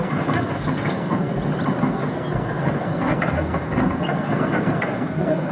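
Hitachi hydraulic excavator working, its diesel engine running under a dense metallic clicking and rattling.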